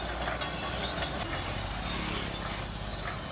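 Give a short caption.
Shantui SD22 crawler bulldozer working: its diesel engine runs steadily under the squeal and clank of its steel tracks as it pushes dirt.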